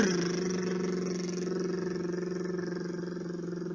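A man's voice humming one low note. It drops in pitch at the start and is then held steady for about four seconds.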